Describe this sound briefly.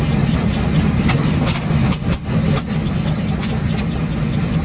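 Power hammer running with a steady low hum, its ram striking a red-hot steel pickaxe blank on the anvil in sharp, irregularly spaced blows.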